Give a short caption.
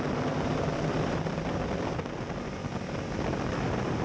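Dirt-track street stock race car's engine running hard at racing speed, heard from inside the cockpit.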